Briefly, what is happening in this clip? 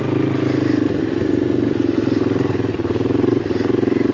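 Yamaha TW200's single-cylinder four-stroke engine running at low revs on a rocky trail, the throttle opening and closing and easing off briefly a few times.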